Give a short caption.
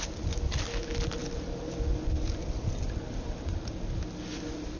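Rustling and crinkling of dry tinder and thin kindling sticks being handled and stacked on a fire lay, with scattered light clicks and snaps.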